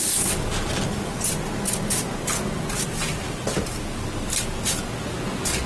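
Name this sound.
paper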